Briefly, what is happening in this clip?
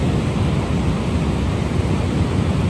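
Water pouring over a Thames river weir and churning in the white water below, a steady roar of rushing water.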